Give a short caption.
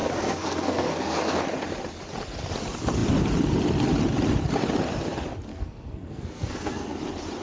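Snowboard scraping and chattering over icy, hard-packed snow on a continuous run, a rushing noise that swells and eases with the turns. Wind buffets the microphone with a low rumble throughout.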